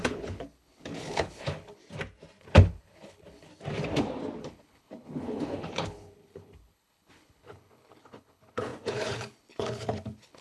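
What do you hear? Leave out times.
OSB drawers being slid in and out on metal full-extension soft-close drawer slides and knocked into place: a string of short rolling runs, thunks and sharp clicks with pauses between them.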